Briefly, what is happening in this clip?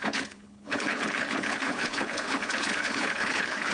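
Popped popcorn being shaken in a lidded plastic bowl, the kernels rattling and tumbling against the plastic as they are coated with seasoning paste.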